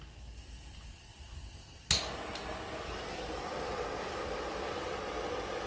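Handheld gas blowtorch lighting with a sharp click a little over one and a half seconds in, then burning with a steady hissing flame.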